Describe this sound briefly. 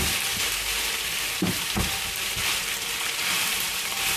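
Fried rice sizzling in a nonstick frying pan as it is stirred and turned with a wooden spatula, with scattered knocks of the spatula against the pan.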